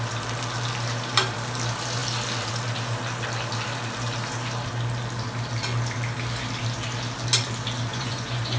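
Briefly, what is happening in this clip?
Salmon steak sizzling as it pan-fries in oil, with three sharp clicks of the cooking utensil against the pan spread through, over a steady low hum.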